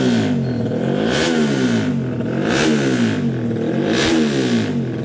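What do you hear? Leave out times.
A 150 cc single-cylinder four-stroke race underbone motorcycle engine is being warmed up on the stand. The throttle is blipped over and over.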